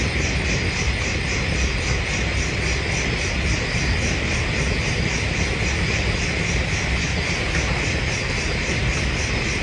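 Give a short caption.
Crickets chirping steadily: a high trill in regular, evenly spaced pulses over a constant hiss of other insects.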